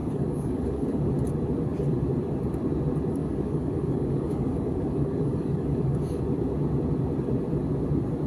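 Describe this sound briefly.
Steady cabin noise of an airliner in flight: an even, loud low rumble of engines and rushing air, with a few faint ticks.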